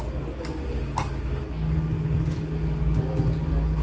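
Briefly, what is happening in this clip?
Laptop keyboard keys being pressed.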